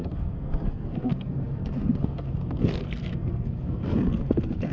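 Irregular knocks and clunks of a plastic fishing kayak and its gear as it comes alongside a concrete ramp and the paddle is set down, with a soft cooler bag being rustled open about three seconds in, over a steady low rumble.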